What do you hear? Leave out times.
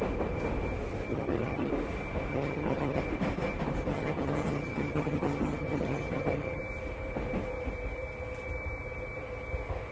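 Seibu 2000 series field-chopper electric train running at speed, heard from inside a motor car: steady wheel-and-rail rumble with repeated rail-joint clacks and a steady high motor whine that falls slightly in pitch.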